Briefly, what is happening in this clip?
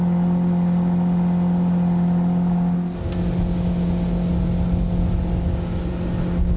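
Mercury jet outboard on a jet boat running at a steady cruising speed.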